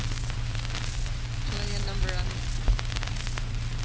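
Surface noise of a 1948 Audiodisc acetate home-recording disc on playback: steady hiss and scattered crackles over a low hum. A brief voice-like sound comes about two seconds in.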